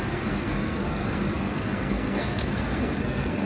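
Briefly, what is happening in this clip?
Street traffic noise: cars and other vehicles running along a busy city road, a steady low rumble.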